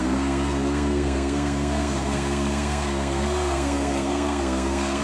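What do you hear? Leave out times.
Side-by-side UTV engine running hard at a steady high pitch with slight dips as its spinning tyres dig up a steep dirt hill.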